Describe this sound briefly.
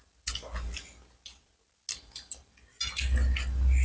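Close-miked chewing and wet mouth clicks of people eating shrimp, in scattered short bursts. Two stretches of low muffled rumble.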